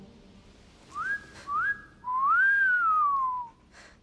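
A person whistling three clear notes in the dark: two short notes that slide up and hold, then a longer one that rises and slowly falls away.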